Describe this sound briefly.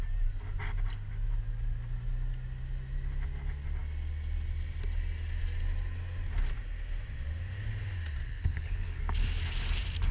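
Motorcycle engine running as the bike rides along, its pitch rising and falling with the throttle and gear changes.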